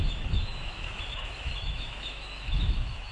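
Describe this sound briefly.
Wind gusting across an outdoor microphone in uneven low rumbles. Under it runs a steady high-pitched whine with faint, repeated chirps.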